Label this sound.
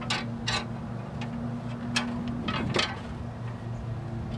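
steering gearbox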